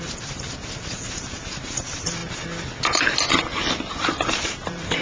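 Pepper being shaken out of its container onto cauliflower in a metal bowl: a quick cluster of sharp clicks and rattles about two and a half seconds in, then a few softer ticks, over faint room tone.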